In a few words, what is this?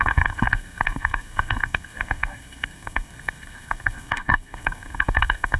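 bicycle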